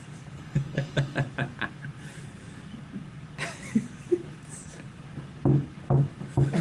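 Young men laughing in short bursts, about four a second at first, with three louder, sharper bursts near the end.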